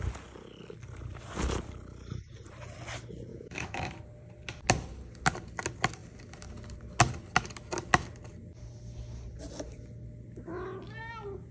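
Domestic cat purring, with several sharp clicks in the middle and a short pitched cat call near the end.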